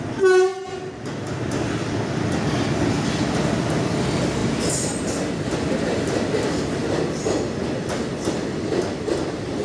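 A short train horn blast under half a second in, the loudest sound, then Indian Railways passenger coaches rolling steadily past the platform, their wheels clacking over the rail joints.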